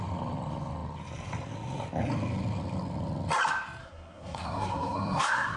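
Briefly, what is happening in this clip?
Two corgis squabbling: repeated sharp barks between long stretches of low, continuous growling.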